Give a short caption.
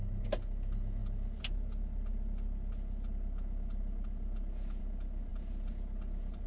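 A car's engine running at low speed, heard from inside the cabin, with a steady low rumble that swells a couple of times as the car pulls away and manoeuvres. A few sharp clicks stand out.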